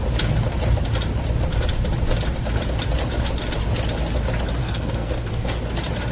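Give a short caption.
Steady rain hitting a bedroom window, heard from inside the room as a dense, fine ticking of drops on the glass near the storm's heaviest rain, with a steady low hum underneath.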